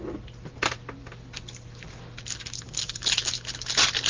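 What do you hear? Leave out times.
Trading card pack wrapper being torn open and crinkled.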